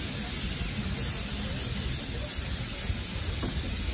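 Steady hiss of steam escaping from a standing narrow-gauge Hunslet quarry steam locomotive.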